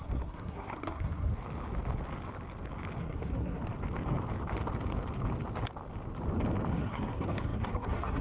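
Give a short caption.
Santa Cruz Bronson mountain bike descending a dry dirt and rock singletrack: tyres rolling over dirt with many small clicks and rattles from the bike, and wind buffeting the microphone.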